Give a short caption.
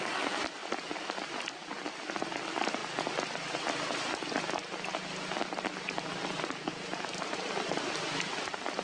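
Steady rain falling on the leaves of the forest canopy, with many separate drop hits heard through the hiss.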